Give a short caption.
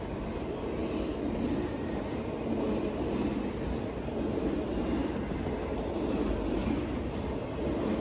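Empty autorack freight cars rolling past close by: a steady rumble of steel wheels on the rails, with faint clicks recurring as wheels pass over rail joints.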